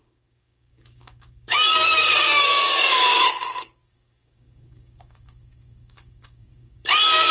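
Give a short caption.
Battery-powered vintage Halloween talking doormat playing a recorded scream through its small speaker box, set off by pressure on the mat.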